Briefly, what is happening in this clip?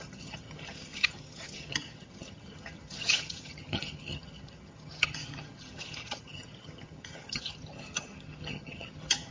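Close-up eating sounds of a person chewing and slurping a mouthful of instant noodles, with irregular wet mouth clicks and smacks, a few of them louder.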